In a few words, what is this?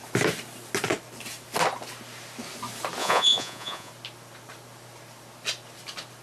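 handling noise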